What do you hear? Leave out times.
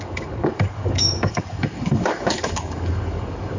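Irregular sharp clicks and knocks as fishing tackle is handled in a small boat, over a steady low rumble.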